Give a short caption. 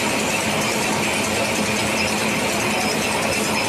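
LDPE foam extrusion machine running: a steady, dense mechanical rattle over a low hum.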